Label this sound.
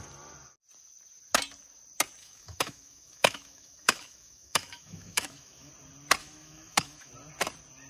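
chopping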